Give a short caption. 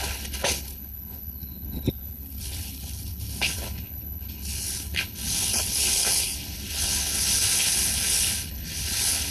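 Pelleted lettuce seeds rolling and rattling across a plastic hand seeding plate as it is shaken back and forth, a hissing rustle that swells and fades in waves.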